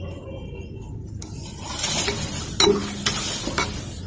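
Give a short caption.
Metal spoon stirring wet, broken slate pencil pieces in a grey slurry in a glass bowl, scraping and sloshing.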